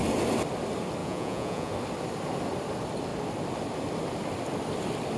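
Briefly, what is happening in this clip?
Rushing water of a mountain torrent, a steady noise.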